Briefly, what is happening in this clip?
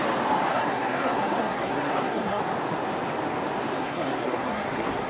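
Steady outdoor city noise.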